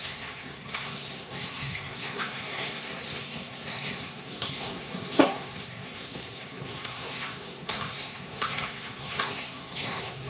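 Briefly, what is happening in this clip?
Breaded chicken cutlets frying in hot oil: a steady sizzle with frequent small crackles.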